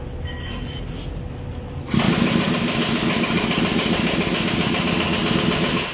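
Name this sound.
motor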